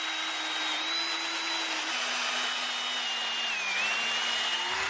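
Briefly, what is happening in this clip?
Electric drill spinning a wire brush and abrasive attachments against the rusty cast iron of an old charcoal iron: a steady motor whine with scraping and rasping of the brush on the metal. The motor's pitch drops and rises as it is pressed into the work, and the sound changes abruptly several times.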